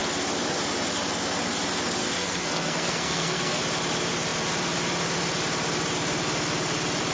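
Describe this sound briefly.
Small gasoline engine of a band saw mill idling steadily.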